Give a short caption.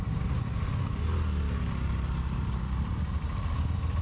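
Motorcycle engine running under load on a rough uphill dirt track.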